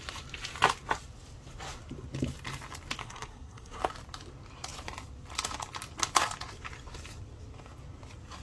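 Clear plastic packaging sleeve crinkling and crackling as a nail-sticker sheet is slid out of it, in irregular rustles that thin out after about seven seconds.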